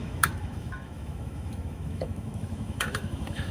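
Sharp clicks from a camping gas stove's push-button igniter, two near the start and a double click about two and a half seconds in, over a steady low rumble.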